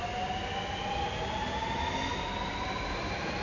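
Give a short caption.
A Sydney Metro Alstom Metropolis train accelerating away from the platform.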